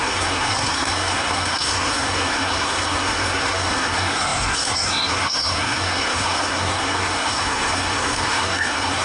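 Hushed praying crowd outdoors: a steady hiss with a low hum, scattered small clicks and rustles, and a few short high chirps about four and a half seconds in.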